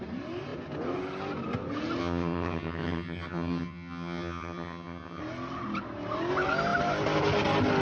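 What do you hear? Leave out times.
Car engine revving hard, its pitch rising and falling over and over, with tires screeching as the car spins donuts.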